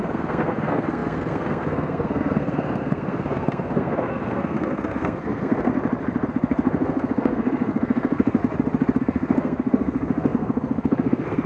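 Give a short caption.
Dirt bike engine running at low speed up a rocky gravel trail, with frequent knocks and rattles as the bike rides over stones.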